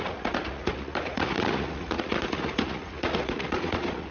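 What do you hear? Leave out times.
Aerial fireworks shells bursting one after another in a dense series of bangs and crackles.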